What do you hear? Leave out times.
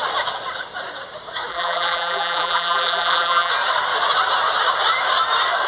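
An audience laughing.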